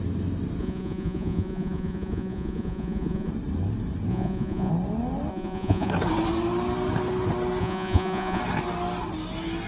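Engine noise from a street burnout: a low, steady drone, then the revs climb about three and a half to five and a half seconds in and hold high. A rushing tyre noise joins in as the revs stay up.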